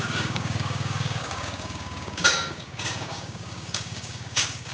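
A motor engine running steadily with a low, fast throb, louder for the first second and a half, with a few sharp clicks, the loudest about two and a half and four and a half seconds in.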